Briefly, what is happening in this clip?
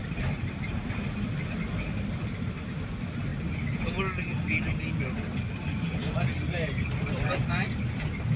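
Steady low rumble of road and engine noise inside a moving van's cabin.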